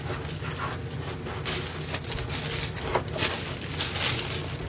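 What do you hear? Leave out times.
Plastic packaging bag crinkling and rustling in irregular spurts as a bagged all-in-one liquid cooler's radiator is handled and pulled out of its cardboard box, over a steady low hum.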